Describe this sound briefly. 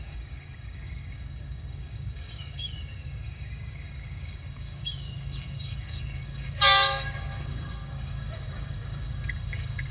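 Diesel-hauled express passenger train approaching at speed, its low rumble building.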